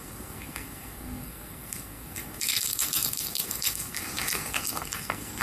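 Small dog nibbling and biting at a dried capelin held in a person's fingers: a run of dry crackles and crunches starting about two and a half seconds in, after a near-silent start.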